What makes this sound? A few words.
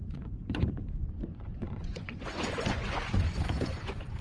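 fish splashing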